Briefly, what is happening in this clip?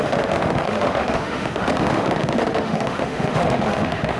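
Aerial firework shells bursting in quick succession, a dense, continuous barrage of bangs and crackles with no pause.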